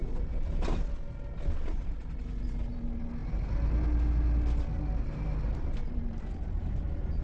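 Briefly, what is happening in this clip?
Onboard sound of a Volvo B7RLE bus's six-cylinder diesel engine heard from inside the cabin: a deep rumble whose pitch rises and falls as the bus speeds up and slows, with rattles and knocks from the body and fittings.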